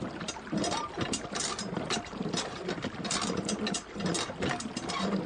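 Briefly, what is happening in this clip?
Homemade miniature hand water pump worked by hand: a quick, irregular run of small plastic and metal clicks and knocks from the handle and plunger.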